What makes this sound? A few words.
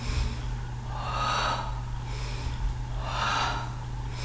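breathing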